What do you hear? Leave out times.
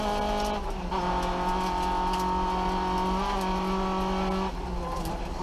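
Nissan Micra rally car's engine, heard from inside the cabin, driven hard at high revs through a special stage.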